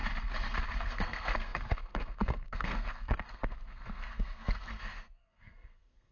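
Inflatable sled sliding fast down a snowy slope: a loud, steady rushing scrape of snow under the sled with many sharp knocks as it bumps along. The noise stops abruptly about five seconds in as the sled comes to rest.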